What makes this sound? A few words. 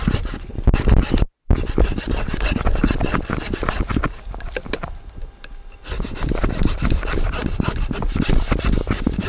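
hand saw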